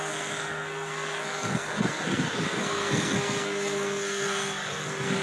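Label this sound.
powered parachute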